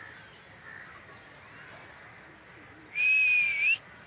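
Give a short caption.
Whistling on one high, steady note.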